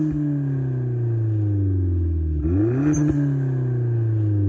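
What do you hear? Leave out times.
The 2011 Hyundai Genesis Coupe 2.0T's turbocharged four-cylinder engine and aftermarket exhaust, heard from inside the cabin while driving, with a mellow note. The engine note sinks slowly.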